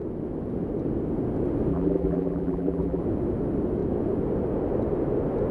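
Steady low rumbling noise with no distinct events, even throughout.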